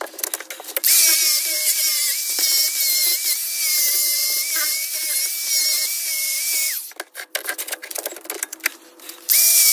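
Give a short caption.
DeWalt angle grinder running with a steady whine as it grinds the surface of an aluminium bronze casting.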